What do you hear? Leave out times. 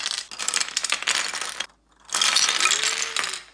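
3D-printed plastic animal game pieces clattering and rattling against each other and the table as stacks topple, in a string of short bursts separated by brief gaps.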